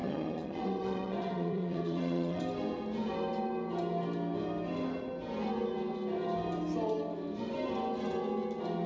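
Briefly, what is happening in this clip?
Church tower bells being change rung, pulled by hand from the ringing chamber below: a steady, unbroken run of bell strikes, each ringing into the next.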